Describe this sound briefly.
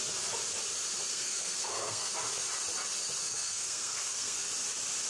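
LMS Royal Scot class steam locomotive 46100 'Royal Scot' giving off a loud, steady hiss of steam escaping low at the front near its cylinders, with no exhaust beats.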